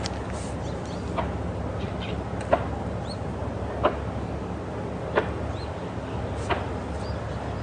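Outdoor ambience under a steady low rumble: a sharp tick repeats about every second and a third, with faint short chirps of small birds between the ticks.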